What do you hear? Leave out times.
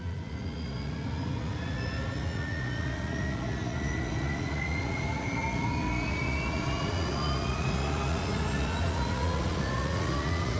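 Helicopter turbine engine starting up: a whine that climbs steadily in pitch and grows louder.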